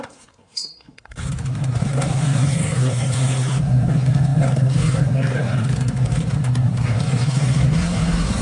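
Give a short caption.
Jeep Wrangler YJ rock crawler's engine working under load as it climbs a steep dirt slope, with a steady low drone.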